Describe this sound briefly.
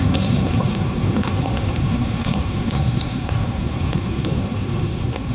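Wood fire burning: irregular sharp pops and snaps over a soft low rumble of flame, with a few brief high thin whistles among the pops.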